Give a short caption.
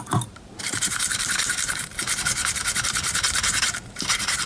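A small brush scrubbing the inside of a Sony Walkman WM-EX610 cassette mechanism around the drive motor and flywheel.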